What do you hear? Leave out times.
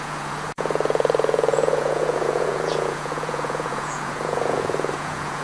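Frogs croaking: repeated low croaking calls, some short and some drawn out, over a steady low hum, with faint short high chirps here and there.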